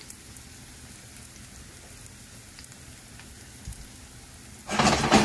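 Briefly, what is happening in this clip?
Large Amanita calyptrata mushroom cap frying in a cast-iron skillet, with a faint steady sizzle.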